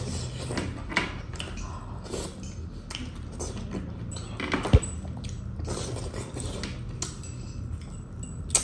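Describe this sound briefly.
A person eating mutton leg pieces by hand: chewing and tearing the meat off the bone, with several sharp smacks.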